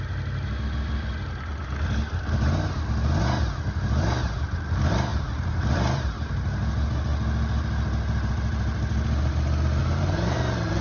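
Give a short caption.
1989 Honda VFR750's V4 engine running through an aftermarket Motad exhaust, cold and just started on the manual choke. It holds a steady idle.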